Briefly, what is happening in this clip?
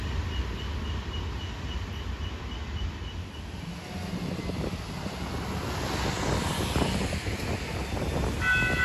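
Freight train cars rumbling and clattering past on the rails, with a crossing bell dinging faintly.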